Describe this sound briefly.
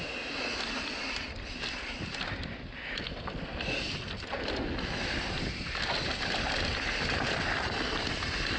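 Mountain bike descending a rough downhill trail at speed: wind buffets the microphone while the tyres roll over dirt and rock and the bike clatters over bumps.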